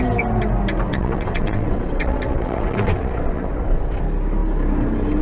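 Old Manitou telehandler's diesel engine running steadily, heard from the cab, with irregular clicks and rattles of the machine.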